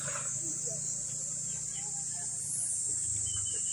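Steady high-pitched insect drone from the surrounding vegetation, with scattered short, faint bird chirps over it.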